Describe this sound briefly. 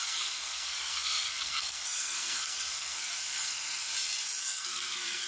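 An electric angle grinder with a sanding disc grinds surface rust off a cast-iron rear brake drum.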